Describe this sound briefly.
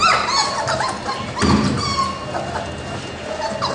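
A litter of four-week-old puppies whining and yelping over one another in high, overlapping calls, with a few dull knocks.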